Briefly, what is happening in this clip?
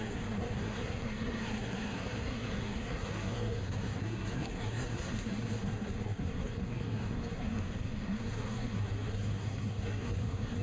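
Intermodal double-stack train's well cars rolling past close by: a steady rumble and clatter of steel wheels on the rails.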